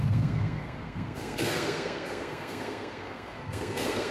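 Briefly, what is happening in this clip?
Squash ball being struck by rackets and smacking off the court walls.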